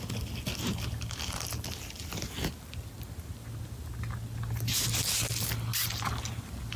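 Crackling and tearing of forest-floor litter and moss as a larch bolete is pulled out of the ground by hand. Scattered crackles early on, then the loudest tearing crunch about four and a half to five and a half seconds in.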